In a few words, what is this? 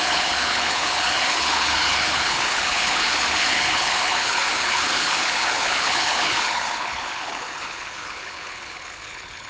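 rotary buffer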